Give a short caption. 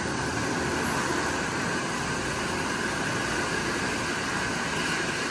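Airbus Helicopters EC135 police helicopter's twin turboshaft engines running on the ground: a steady turbine whine over a dense rush of noise.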